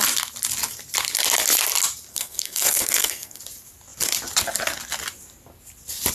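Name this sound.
foil wrapper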